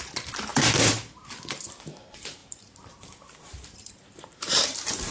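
Clear packing tape being pulled off a cardboard box, with crinkling and scraping of tape and cardboard; two louder rips, about half a second in and near the end.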